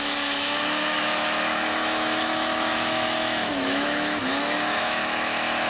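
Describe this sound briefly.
Mud racing vehicle's engine held at high revs the whole way down the mud track, its pitch wavering and dipping briefly a few times before settling back to a steady high note.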